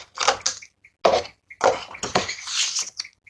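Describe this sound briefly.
Paper and plastic phone packaging rustling and crinkling as it is handled, broken by several sharp knocks of items being set down or tapped.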